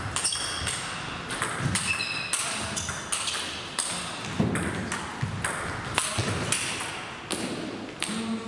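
A table tennis rally: the plastic ball clicks sharply off bats and table in quick, irregular succession. Short high squeaks of sports shoes on the court floor come in between.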